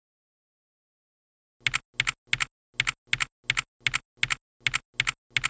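Computer keyboard typing: a run of about fourteen single keystrokes, roughly three a second, each a quick press-and-release double click, starting a little under two seconds in.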